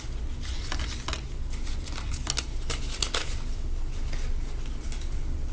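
A deck of Kipper cards being shuffled in the hands, with soft papery flicks and slaps as cards are dealt onto a wooden table, over a low steady hum.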